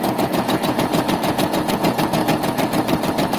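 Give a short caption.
Brother SE425 computerized embroidery machine stitching a design, its needle running in a rapid, steady chatter without a break.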